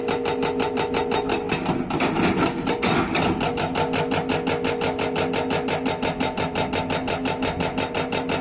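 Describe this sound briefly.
A JCB excavator's hydraulic rock breaker hammers on rock in a rapid, steady rhythm over the drone of the machine's engine.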